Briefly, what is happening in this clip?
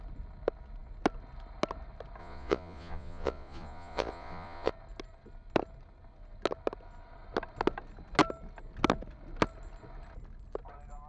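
A car driving slowly over a rough, rutted dirt track.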